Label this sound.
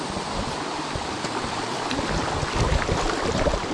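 stream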